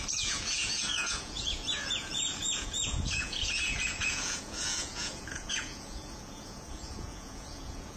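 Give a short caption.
A small group of common mynas calling together.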